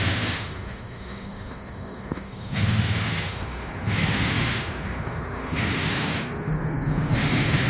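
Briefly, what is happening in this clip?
Cadillac Northstar V8 running through a new exhaust with Flowmaster two-chamber mufflers and the resonator deleted, heard from under the car. It gives a deep, steady exhaust note that swells a little a few times.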